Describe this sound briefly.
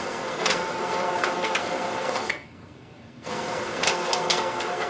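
An Epson WorkForce Pro WF-4830's automatic document feeder pulls two pages through one after the other while scanning.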